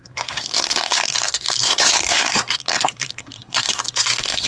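Clear plastic packaging crinkling and rustling as trading cards and their wrapping are handled, with many small crackles and a short pause about two thirds of the way through.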